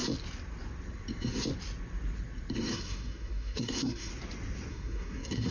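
Fingers pinching and pressing dry breadcrumbs onto a batter-coated eggplant slice on a plate, making short crunchy rustles five times, roughly a second and a half apart.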